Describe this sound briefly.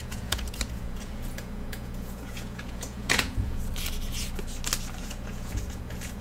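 Baseball card packs being torn open and the cards handled: faint rustling and crinkling of wrappers and card stock, with a few sharper taps, over a steady low hum.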